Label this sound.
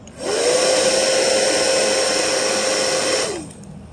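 bubble gun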